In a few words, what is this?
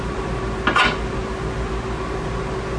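3D printer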